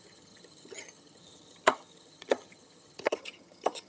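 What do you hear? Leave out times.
A few sharp knife chops on a plastic cutting board.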